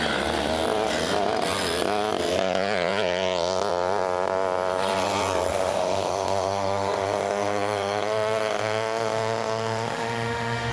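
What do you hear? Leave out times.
Small moped engines running at high revs, their pitch rising, falling and wavering.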